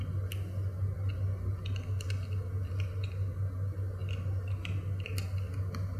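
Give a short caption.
A cat crunching dry treats: scattered small clicks and crackles, over a steady low hum.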